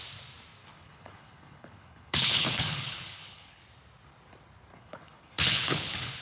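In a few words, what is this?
volleyball hit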